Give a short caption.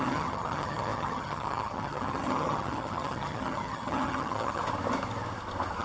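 A vehicle driving over a rough unpaved road: a steady low engine hum with scattered knocks and rattles.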